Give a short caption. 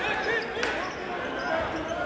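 A basketball bouncing again and again on a hardwood gym floor during live play, with the voices of players and spectators in the gym.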